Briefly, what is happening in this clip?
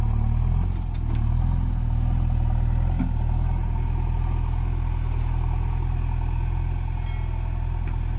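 JCB 3DX backhoe loader's diesel engine running steadily at a low idle-like pitch while the machine works in river water, with a few faint clanks.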